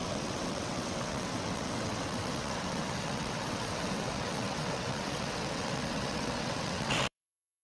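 Steady rush of a river in flood pouring over a weir, the water swollen by rainfall. It cuts off abruptly near the end.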